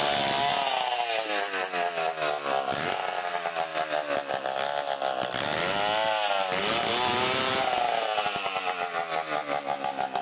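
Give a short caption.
Stihl 070 two-stroke chainsaw ripping a log lengthwise into planks, its engine pitch rising and falling over and over as the bar is worked along the cut.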